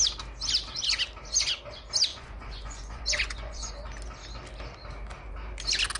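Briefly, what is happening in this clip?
Eurasian tree sparrows chirping at a seed feeder.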